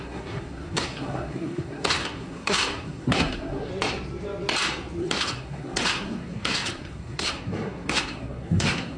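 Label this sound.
knife sharpening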